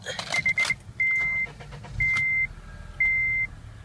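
A 2010 Acura RDX's key clicking and turning in the ignition, then the car's door-open warning chime beeping steadily, one half-second beep a second, as the four-cylinder turbo engine starts underneath with a brief low swell about two seconds in.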